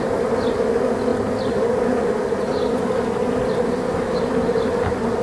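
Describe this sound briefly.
Many honeybees humming steadily at an observation hive's entrance, with faint short high ticks scattered through the buzz.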